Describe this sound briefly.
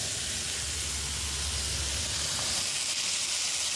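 Burgers and potato wedges sizzling on a Blackstone flat-top griddle.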